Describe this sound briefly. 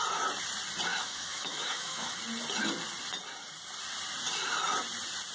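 Chopped Indian broad beans sizzling in hot oil in a stainless-steel kadhai as a spatula stirs and tosses them: a steady frying hiss with repeated scraping swishes, and a few sharp clicks of the spatula against the pan. The salted, spiced beans are being stir-fried.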